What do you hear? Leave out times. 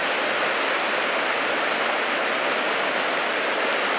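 Steady rushing of the Methow River's flowing current, slowly growing a little louder.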